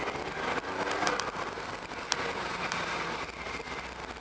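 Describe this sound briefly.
Car engine noise heard from inside a moving car's cabin.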